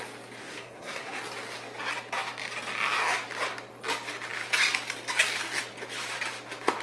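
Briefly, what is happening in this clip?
Latex modelling balloons being twisted and handled, an irregular rubbing noise that comes and goes.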